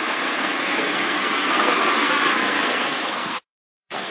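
Steady rushing outdoor background noise, cut by a sudden half-second gap of complete silence about three and a half seconds in.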